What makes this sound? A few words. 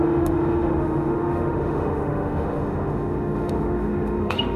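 engine drone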